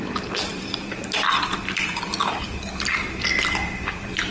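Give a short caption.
Crisp crunching and crackling of baked pizza crust close to the microphone.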